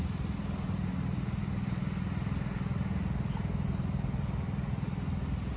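An engine running steadily with a low, even hum, over a steady background hiss.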